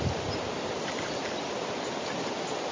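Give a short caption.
Steady rush of a fast mountain stream.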